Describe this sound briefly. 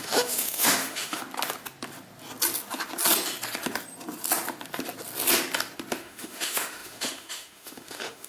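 Cardboard shipping box being torn open by hand along its sealed edge: irregular ripping and crinkling of the paperboard, in fits and starts, as a stubborn, well-sealed seam is pulled apart.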